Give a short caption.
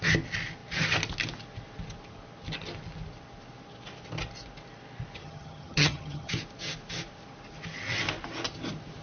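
A kitchen knife cuts cucumbers on a cutting board with scattered knocks and clicks.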